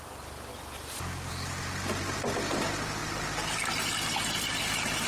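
Water running from the tap of a water barrel into a plastic watering can, filling it steadily from about half a second in. A single knock sounds about halfway.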